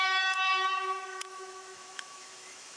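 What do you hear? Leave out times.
ET22 electric freight locomotive sounding its horn.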